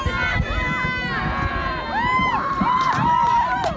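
Several voices shouting and cheering at once, overlapping yells that rise and fall in pitch, loudest toward the end.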